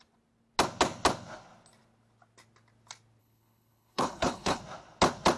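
Glock 20 pistol in 10mm Auto firing rapid shots: three in quick succession, then, after a pause of about three seconds, a second string of five or six, each crack trailing off briefly.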